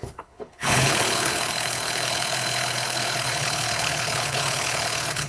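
Cordless power driver running steadily for nearly five seconds, driving a self-tapping screw through a brake-line clamp into a steel trailer frame rail, then stopping. A few light clicks come before it starts.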